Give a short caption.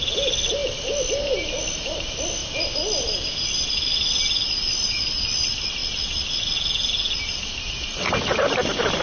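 Crickets chirping in a steady, pulsing chorus. Wild boar grunt and rustle as they forage.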